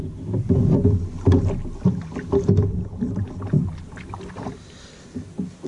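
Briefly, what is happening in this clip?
Irregular knocks, bumps and rubbing on a plastic fishing kayak's hull and the gear on it as someone shifts about and handles things aboard.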